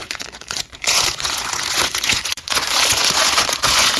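Clear plastic bags of diamond-painting drills crinkling as hands gather them up, a busy crackle starting about a second in and easing off near the end.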